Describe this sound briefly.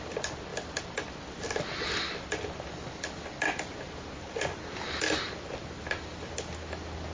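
Lock pick and tension wrench working the pin stack of a Master Lock No. 570 padlock: faint, irregular small metallic clicks and ticks as the pick lifts and sets pins in the keyway.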